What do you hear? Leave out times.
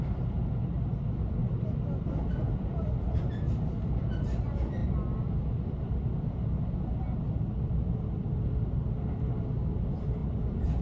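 JR Tokaido Line electric train running at speed, heard from inside the car.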